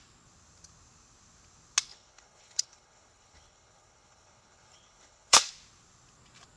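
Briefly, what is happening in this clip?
Crosman Marksman air pistol firing pellets.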